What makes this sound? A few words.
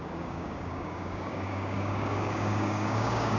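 bus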